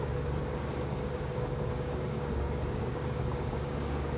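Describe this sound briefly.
Komatsu D53P bulldozer's diesel engine running steadily: a deep, even drone with a constant higher tone above it.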